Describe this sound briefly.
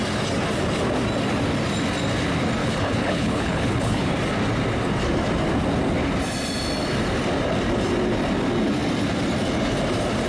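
Container freight train's wagons rolling past close by, a steady loud rumble and clatter of wheels on the rails.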